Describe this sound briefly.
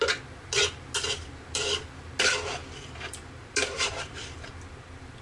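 A utensil scraping thick chicken pot pie filling out of a plastic container into a foil pie pan.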